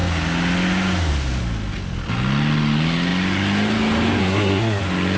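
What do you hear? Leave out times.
Land Rover Defender's engine running low.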